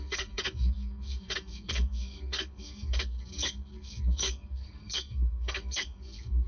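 Downy peregrine falcon chicks giving short, high begging peeps, about two a second and often in pairs, while being fed by an adult. A low rumble under the peeps swells about once a second.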